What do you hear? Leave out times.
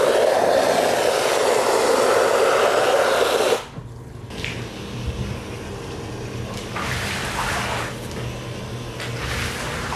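Pressurised water spraying from a cleaning wand onto a soaked rug: a loud, steady hiss that wavers as the jet moves across the pile.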